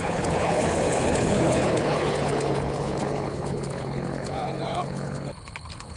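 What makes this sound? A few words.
horse hooves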